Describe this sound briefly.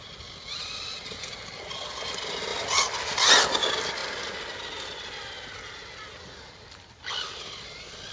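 Carson S4 radio-controlled car driven fast on asphalt, its motor giving a high-pitched whine that sweeps up and down in pitch as it speeds up and slows.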